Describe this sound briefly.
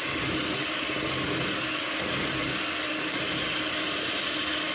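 Miyako electric mixer's motor running steadily, its beaters whisking cake batter in a plastic bowl.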